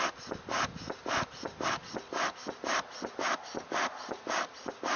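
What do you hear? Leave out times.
Honeybees buzzing around an open hive.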